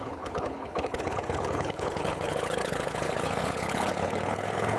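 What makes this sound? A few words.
motorcycle engine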